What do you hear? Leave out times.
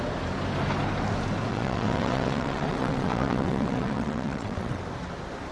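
4x4 vehicle's engine running as it crawls over a rough, rocky dirt track, heard from inside the cabin.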